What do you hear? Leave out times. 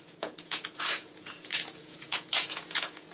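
Scissors snipping through a package's plastic wrap and bubble wrap, with the plastic crinkling.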